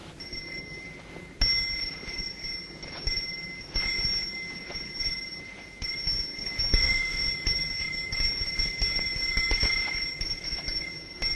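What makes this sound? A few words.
ringing tone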